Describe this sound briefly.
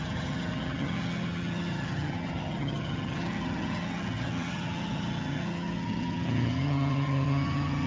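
Car engine running while driving.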